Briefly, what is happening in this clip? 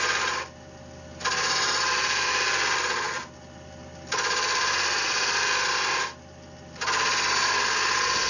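Axminster AT1628VS wood lathe running with a steady hum.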